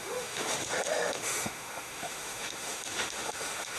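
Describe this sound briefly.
A dozen or so short, sharp clicks and light knocks at irregular intervals, over faint room noise.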